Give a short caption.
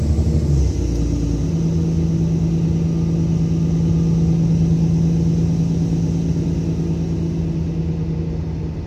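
Mercedes-Benz Citaro O530 bus's diesel engine heard from inside the bus, building up to a loud drone as the bus accelerates hard under kickdown.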